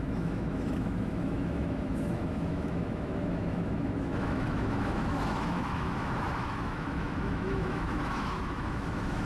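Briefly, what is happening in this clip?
Steady road and engine noise heard from inside a moving car: a low rumble of engine and tyres on the road.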